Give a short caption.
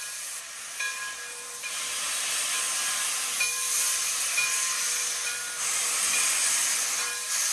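Frisco 1630, a 2-8-0 steam locomotive, working past with its cylinder cocks open.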